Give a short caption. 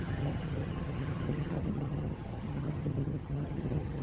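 Wind rushing over the microphone of a camera on a moving road bike, with road traffic underneath.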